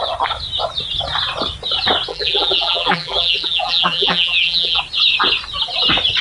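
Free-ranging farmyard chickens: a steady chorus of rapid, high peeping from chicks, with scattered short clucks from the hens below it.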